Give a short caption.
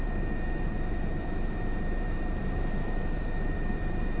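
Cabin noise of an Airbus twin-engine helicopter in flight on approach: a steady turbine whine, with several high steady tones, over the low drone of the rotor.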